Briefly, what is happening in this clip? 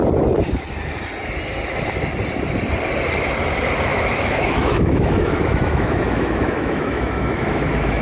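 Steady outdoor background rumble.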